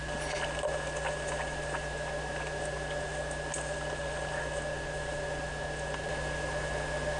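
Steady recording hum and hiss from a consumer camcorder, with a constant thin high whine and a low hum, and a few faint clicks in the first second or so.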